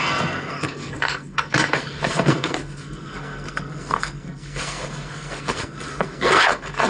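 Tools being handled and packed into a soft tool bag: scattered rustles and light clinks, with a longer zipper-like rasp about six and a half seconds in.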